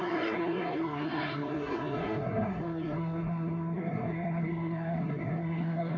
φοιτητικό κέντρο πανεπιστημιου βουτών, Iraklio, Greece - primal jam
You're listening to a primal, unplanned jam that took place in fititiko kendro, university of Crete. The jam was organized by a group of people in the context of a festival called Makrovoutes. People who attended the festival contributed with guitars, drums, lute and other instruments. I used an h1n zoom recorder.
Αποκεντρωμένη Διοίκηση Κρήτης, Ελλάς, 8 July 2022, ~01:00